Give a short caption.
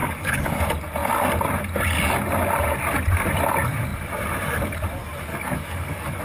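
Water rushing and splashing along a Thistle sailing dinghy's hull as it sails, with wind on the microphone and scattered knocks from the boat.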